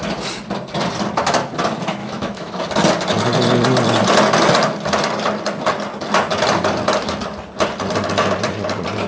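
Metal barrow cart with spoked wheels rattling and clattering continuously as it is pushed over rough concrete, a little louder in the middle.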